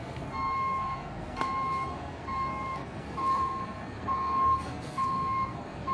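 Backup alarm of a flatbed tow truck beeping as it reverses: seven evenly spaced beeps on one steady tone, about one a second, the last cut short.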